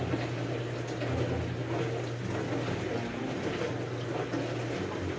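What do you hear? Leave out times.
Dishwasher running, with a steady low hum and water sloshing.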